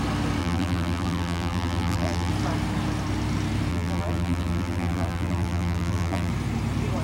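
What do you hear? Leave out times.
A steady, loud low engine hum from a motor running close by, with faint voices in the background.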